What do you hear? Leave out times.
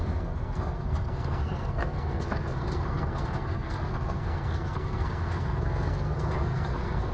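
1950s VW bus's air-cooled flat-four engine running steadily as the bus drives a rough dirt trail, with a deep rumble and many small rattles and clicks throughout.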